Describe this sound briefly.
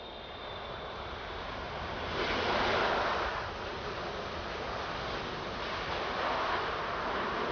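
Boeing 777 freighter's jet engines on touchdown and the landing roll.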